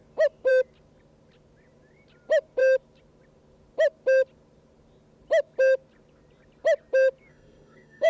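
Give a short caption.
Caged spotted dove cooing.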